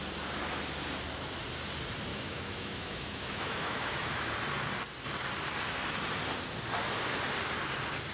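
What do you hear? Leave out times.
Gravity-feed paint spray gun hissing steadily as it sprays primer onto a car fender in overlapping passes.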